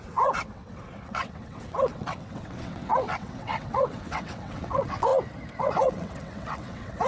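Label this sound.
dog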